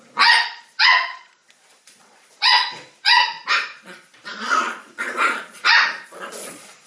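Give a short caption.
Pembroke Welsh Corgi play-barking at a cat: about eleven sharp, high barks in three quick bunches, the last few rougher.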